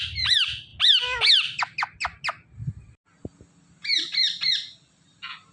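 Indian ringneck parakeets calling: a quick run of about ten falling squawks over the first two and a half seconds, the last ones shorter and quicker, then a second burst of about five squawks around four seconds in.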